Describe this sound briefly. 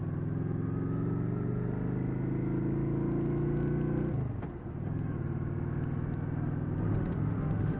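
V-twin cruiser motorcycle engine pulling along.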